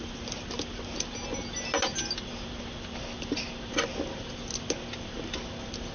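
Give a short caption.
Plastic Lego bricks clicking and rattling on a wooden tabletop as pieces are picked from a loose pile and pressed onto a model car.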